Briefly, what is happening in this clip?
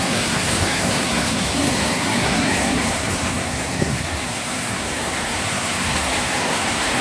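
Storm surf breaking against a sea wall, with seawater rushing through a gap in the wall and pouring across a flooded patio in a steady rush of water.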